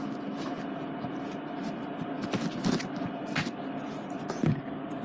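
Handling noise from a CD case and booklet: four sharp clicks and knocks in the second half over a steady low hum.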